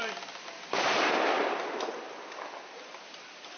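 A single loud blank gunshot about half a second in, fading away over about a second. It follows a brief shout and a fast rattle of smaller reports.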